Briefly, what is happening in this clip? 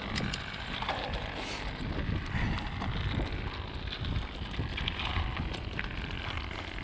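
Mountain bike riding over a rough dirt trail: a continuous rumble of tyres on dirt and rocks, with the frame and parts rattling and knocking.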